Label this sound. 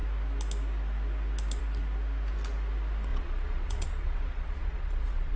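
computer mouse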